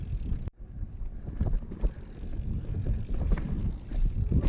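Mountain bike descending a dirt forest trail, heard from a handlebar-mounted camera: wind buffeting the microphone and tyres rumbling over the ground, with knocks and rattles of the bike over bumps. The sound cuts out briefly less than a second in, then resumes.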